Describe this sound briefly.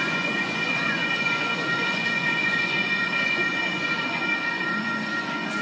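Railroad crossing signal bell ringing steadily at a lowered crossing gate, its tone held at several fixed pitches, while a small passenger train rolls past over the rails.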